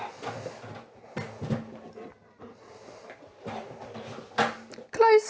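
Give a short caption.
A dog panting and moving about at a metal toy letterbox.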